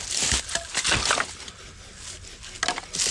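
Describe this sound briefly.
Hand saw cutting through firewood in three spells of quick back-and-forth strokes.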